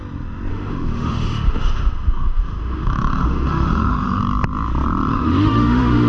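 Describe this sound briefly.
Husqvarna FC450's four-stroke single-cylinder engine, heard up close from on the bike while it is ridden, revving up and down over and over as the throttle is opened and closed.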